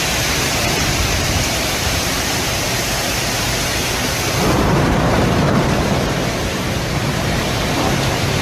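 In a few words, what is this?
rain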